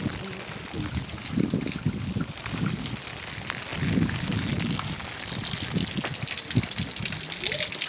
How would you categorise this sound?
Soundscapes > Nature